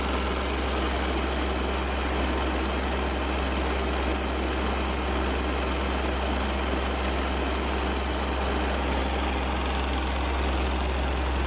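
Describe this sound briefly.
Caterpillar 3013 three-cylinder diesel engine of a Ferris IS5000Z zero-turn mower running steadily, with a deep, even hum.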